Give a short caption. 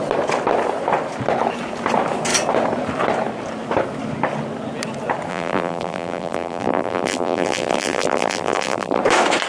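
Gunfire at a shooting match.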